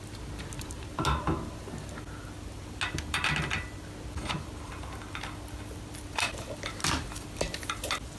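Small steel bicycle hub parts being handled: scattered clinks and taps of metal on metal as the hub and sprocket are picked up and fitted together, the two sharpest knocks about six and six and a half seconds in.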